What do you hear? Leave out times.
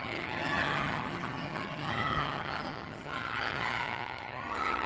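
Basketball being dribbled on a gym floor amid players' and spectators' voices echoing in the hall.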